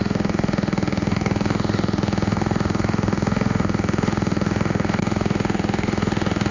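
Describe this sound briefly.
Walk-behind tractor's small single-cylinder engine running steadily under load as it pulls a hiller through the soil, cutting furrows.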